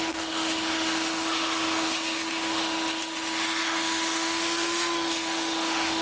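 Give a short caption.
Shop-Vac wet/dry vacuum switched on.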